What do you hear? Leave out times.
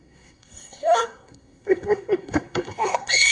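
Baby laughing and squealing.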